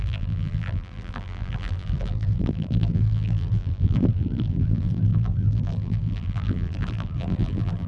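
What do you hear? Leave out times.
A cast net being hauled up over the side of a flat-bottom boat and into the hull, with many irregular knocks and clatters from its lead weights and the wet mesh against the boat. Steady wind rumble on the microphone runs under it.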